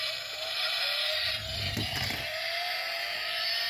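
Pullback toy car running across the mat, giving a steady mechanical whir with a faint tone that slowly rises, and a sharp click about two seconds in.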